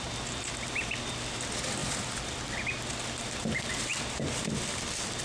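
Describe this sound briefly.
A black crested duckling peeping in short, high, rising chirps, with light taps as it pecks at a rose stem's leaves on a wooden table.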